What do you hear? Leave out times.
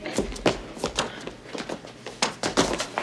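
A scuffle in a doorway: a quick, irregular series of knocks and thuds as people are shoved about.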